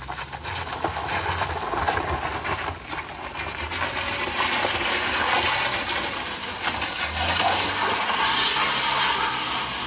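Small front-wheel-drive Daihatsu MPV's engine revving hard under load as it claws up a steep slope of loose, wet gravel, with its front tyres spinning and scrabbling on the surface.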